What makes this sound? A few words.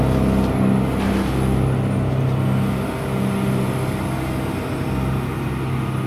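excavator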